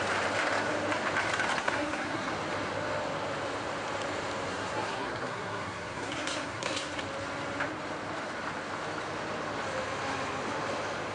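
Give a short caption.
Komatsu hydraulic excavator running while it tears apart a wood-frame house, with timber cracking and debris crashing down.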